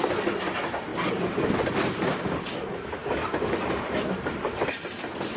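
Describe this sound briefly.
Canadian Pacific freight cars rolling past close by at speed: a steady rumble of steel wheels on rail, with repeated clicks as the wheels cross the rail joints.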